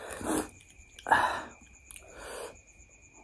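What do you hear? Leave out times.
Close-miked eating of spicy chicken noodle soup.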